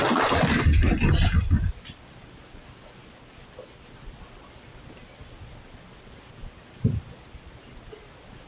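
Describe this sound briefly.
Light knocks and clatters from kittens playing with a remote-controlled toy mouse on a hardwood floor.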